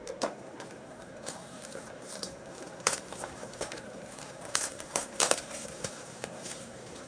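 Packaging on a box of trading cards being torn and crinkled open: irregular crackles and rips, loudest and busiest around four and a half to five and a half seconds in.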